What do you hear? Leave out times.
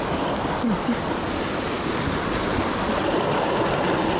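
Mountain creek rushing and splashing over boulders in a small cascade, a steady wash of water noise.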